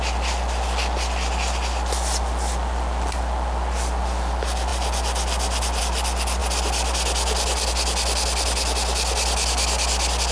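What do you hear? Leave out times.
Green colored pencil scratching on paper in rapid back-and-forth shading strokes, building up layers of color.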